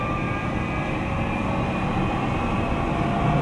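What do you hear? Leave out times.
Running noise inside a Tokyu 3020 series train carriage: a steady rumble of wheels on rail.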